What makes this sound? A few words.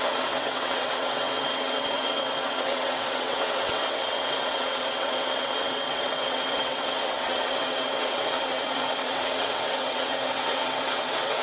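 CNC router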